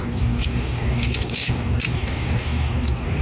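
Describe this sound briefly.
Irregular metallic clicks and scrapes, some in quick clusters, from a barrel key being worked in an antique three-lever cabinet lock and the lock and keys being handled.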